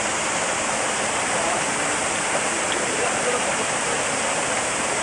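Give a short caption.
Steady rushing of running water, with faint voices now and then.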